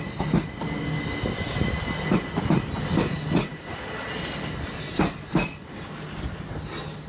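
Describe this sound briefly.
Southern Class 377 electric multiple unit running through the station: a steady low hum and a thin high steady tone.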